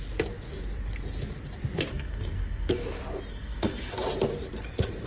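Handling noise from test leads and a mains cable: a series of short clicks and knocks from crocodile clips and the plug, with the cable rubbing across the bench, over a steady low hum.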